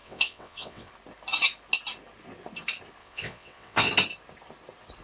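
A cooking utensil knocking and clinking against a karahi (wok) about eight to ten times at an irregular pace, the loudest knock about four seconds in, as ginger-garlic paste goes in on top of fried chicken.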